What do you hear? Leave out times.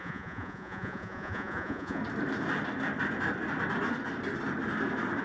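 Open-top hopper railcars rolling slowly past close by.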